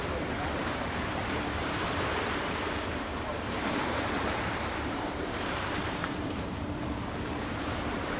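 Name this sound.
wind and waves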